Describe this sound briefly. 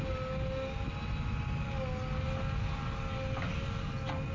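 JCB 3DX backhoe loader's diesel engine running under working load, with a steady whine whose pitch dips briefly again and again as the hydraulics take load.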